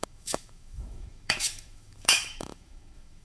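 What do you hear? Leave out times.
A steel spoon scraping and clinking against a stainless-steel bowl while mixing soaked sago and grated potato, in a run of irregular strokes.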